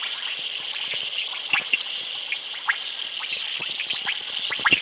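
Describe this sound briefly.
Night chorus of frogs and insects: a steady high-pitched trilling with many quick clicks and calls over it.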